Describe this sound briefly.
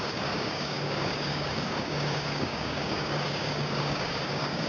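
Steady rush of wind on the microphone and moving water, with a low steady hum underneath.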